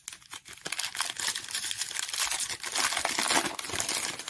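A 2023-24 Donruss basketball card pack's wrapper being torn open and crinkled by hand: a dense crackle that builds about a second in and stops near the end.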